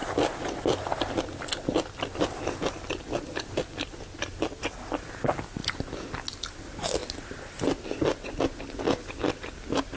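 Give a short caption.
Close-miked chewing of a crunchy pickle spear: many small, irregular crunches and wet mouth sounds.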